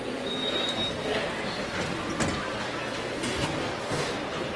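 Metro station ambience: a steady rumble and hiss with indistinct voices in the background, and a short high beep near the start.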